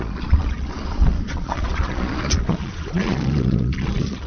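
Wind rumbling on the microphone over water washing against a small fishing boat's hull, with a few light knocks.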